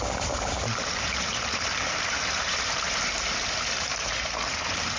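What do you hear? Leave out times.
Chicken wings deep-frying in a pot of hot oil: the oil sizzling and bubbling steadily.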